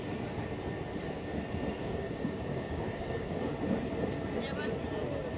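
Indian Railways passenger train coaches rolling past alongside the platform as the train pulls in, a steady, even rumble of wheels on rail.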